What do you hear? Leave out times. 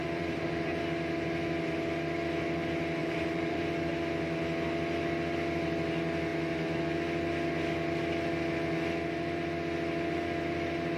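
Motorboat engine running steadily at a constant speed, its pitch unchanging, over a rushing noise as the boat travels.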